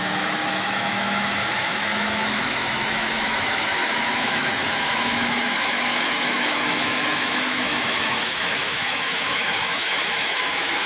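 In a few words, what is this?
car engine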